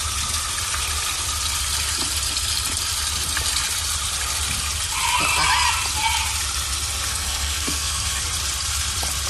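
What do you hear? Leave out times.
Water running and trickling steadily into a small pool, with a few brief high squeaks.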